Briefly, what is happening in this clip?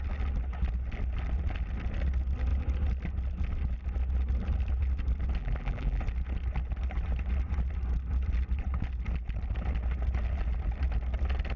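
Mountain bike riding fast down a dirt trail, heard from a handlebar-mounted action camera: a loud, steady rumble of wind on the microphone and tyres rolling on packed dirt, with a constant scatter of small rattles and knocks from the bike over the bumps.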